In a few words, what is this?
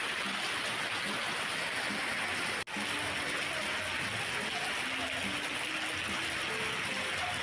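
rain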